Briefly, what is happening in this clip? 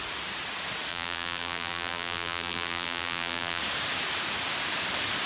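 Aguas Blancas waterfall rushing steadily. The sound grows gradually louder as the waterfall gets nearer.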